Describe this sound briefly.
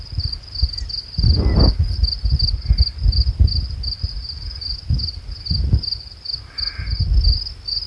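An insect trilling steadily in rapid pulses, with gusts of wind rumbling on the microphone and a few faint prairie dog yelps.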